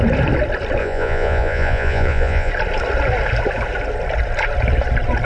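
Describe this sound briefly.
Muffled water sloshing and bubbling picked up by a submerged camera, with a low rumble underneath.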